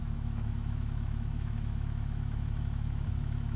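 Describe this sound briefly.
Kubota KX040 mini excavator's diesel engine running steadily while it carries and swings a pair of roof trusses on its forks.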